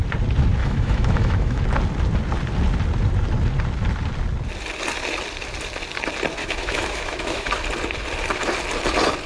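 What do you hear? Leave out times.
Gravel bike tyres rolling and crunching over a rough heath trail, with small clicks from the ground.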